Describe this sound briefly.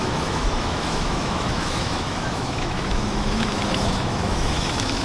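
Steady roadside traffic noise of passing vehicles, with a few short light clinks now and then.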